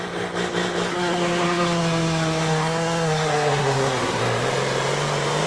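Outlaw farm-class pulling tractor's engine running flat out under load as it pulls the sled down the track. Its pitch sags about four seconds in, then climbs back.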